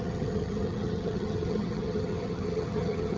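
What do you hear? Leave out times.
Feral honey bees buzzing at the entrance of their nest in a dirt bank: a loud, steady hum.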